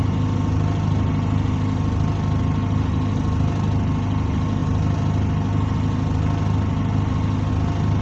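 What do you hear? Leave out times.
Bus engine heard from inside the passenger saloon, running steadily under way.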